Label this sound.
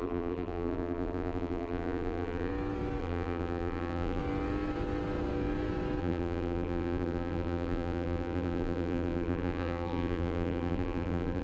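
motorcycle engine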